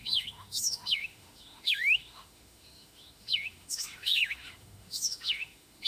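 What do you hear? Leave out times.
Songbirds chirping.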